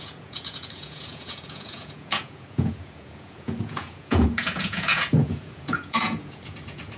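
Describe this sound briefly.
Paintbrushes and painting kit being handled and put down: a scatter of irregular clicks and light knocks.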